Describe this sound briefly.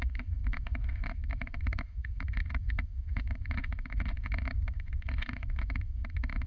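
Dog sled running along a packed snow trail: a steady rumble with a dense, rapid rattle of the runners and sled frame over the snow, and wind buffeting the microphone.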